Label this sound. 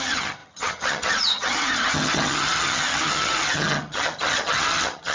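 cordless drill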